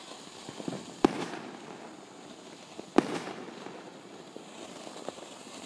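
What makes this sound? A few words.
fireworks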